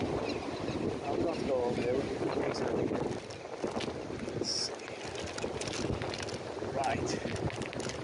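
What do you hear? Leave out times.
Wind buffeting the microphone of a camera riding on a moving bicycle.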